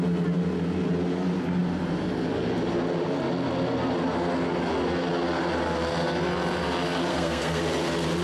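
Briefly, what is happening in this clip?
Several speedway motorcycles running together, their 500 cc single-cylinder methanol engines making a steady, continuous drone that wavers a little in pitch.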